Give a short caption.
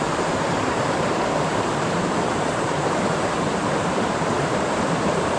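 Steady rushing of a river's current flowing over stones in shallow rapids.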